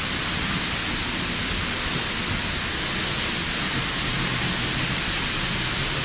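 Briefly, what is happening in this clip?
Seljalandsfoss waterfall heard close up: a loud, steady rush of falling water and spray.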